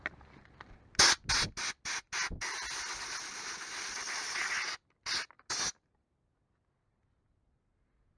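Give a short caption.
Compressed-air blow gun blasting into the air-filter and carburettor housing of a Stihl FS 56 brush cutter, blowing out the dirt that had clogged it. It starts with a handful of short blasts.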